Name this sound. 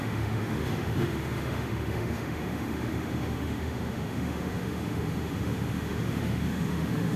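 traffic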